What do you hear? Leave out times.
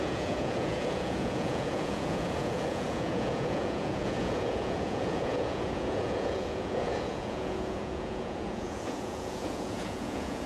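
205-series railcars rolling slowly past on a delivery run, wheels clacking over the rail joints.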